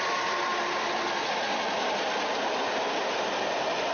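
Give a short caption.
Freight train of open coal wagons, hauled by a Siemens Vectron electric locomotive, passing fast and close.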